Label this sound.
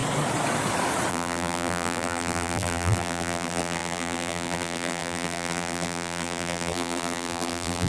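river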